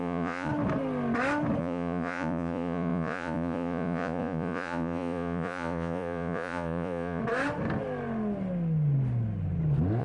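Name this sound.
car exhaust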